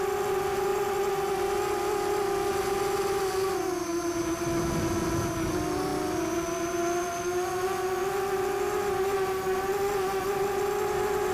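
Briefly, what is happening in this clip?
LOBIT 300GT quadcopter's brushless motors and propellers whining steadily in flight, the pitch moving with throttle.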